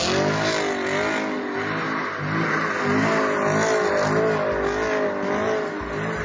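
Car engine revving: its pitch climbs at the start, then holds with a wavering rise and fall.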